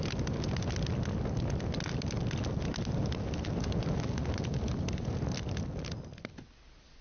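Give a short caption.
Wood campfire crackling.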